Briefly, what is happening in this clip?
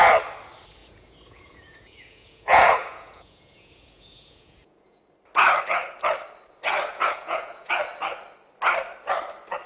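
A dog barking.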